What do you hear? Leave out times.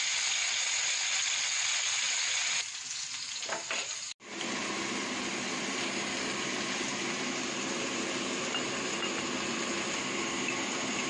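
Sirloin steaks sizzling loudly in hot olive oil in a frying pan.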